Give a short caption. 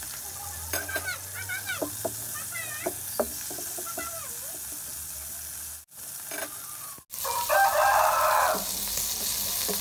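Snake pieces frying in shallow oil in a nonstick wok: a steady sizzle, with a few clicks of metal tongs against the pan as they are turned.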